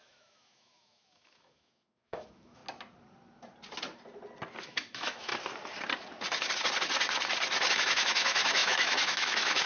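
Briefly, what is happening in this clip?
Sandpaper rubbed by hand along the wooden handle of an old brace drill. A few scattered scrapes and taps come first.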